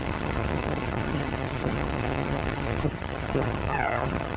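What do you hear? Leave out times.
Steady hiss of an early sound-film soundtrack.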